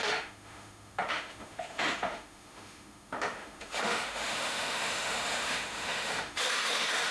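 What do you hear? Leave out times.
Ryobi cordless drill/driver running bolts into a scooter's frame.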